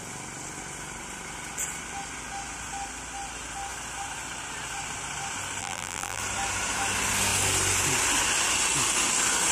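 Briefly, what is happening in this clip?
Road traffic passing one vehicle after another on a wet road.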